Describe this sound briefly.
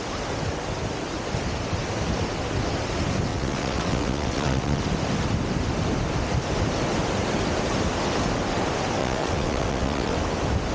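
Small ocean waves breaking and washing up the shore over wet sand, a steady rush of surf, with wind buffeting the microphone.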